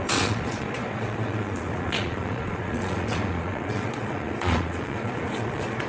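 Hands portioning soft dough into balls: two sharp slaps about four seconds apart, with a fainter one between them.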